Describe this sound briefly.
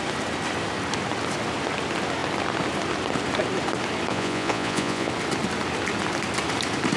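Steady rain falling on an umbrella.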